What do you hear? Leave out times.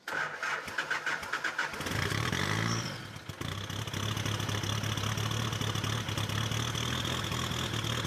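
Nissan TD27 2.7-litre four-cylinder turbodiesel in a Range Rover Classic, cold first start of the day on black diesel. After a quiet stretch with a few faint clicks, the starter cranks it in two bursts. It catches, revs briefly, and settles into a steady, slightly rough idle.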